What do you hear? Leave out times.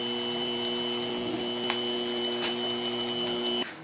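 Small benchtop machine spindle running steadily with a hum and a high whine while a twist drill bores into a small metal part held in a vise, with a few light ticks.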